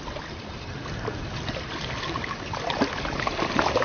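A hooked fish splashing at the surface of shallow water as it is reeled in, over a steady wash of lapping water. The splashes grow busier and louder in the last second or two.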